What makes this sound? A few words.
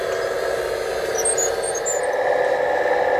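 RC excavator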